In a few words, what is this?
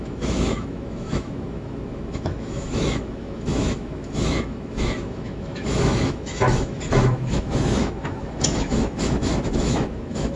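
paintbrush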